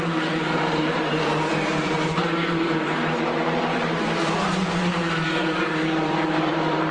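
Formula 3 single-seaters with two-litre four-cylinder racing engines running at high revs as they pass through a corner one after another. The engine note is loud and steady.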